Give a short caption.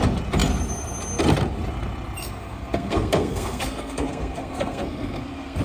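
Mack LR garbage truck with a McNeilus Atlantic front loader and Curotto-Can automated arm at work: diesel engine and hydraulics running, with repeated bangs and clanks as the can is dumped and lowered and a cart is set down.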